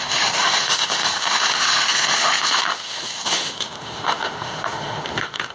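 Plastic shrink wrap crinkling and tearing as it is peeled off a Blu-ray case for about three and a half seconds, then a few sharp, separate clicks as the case is handled.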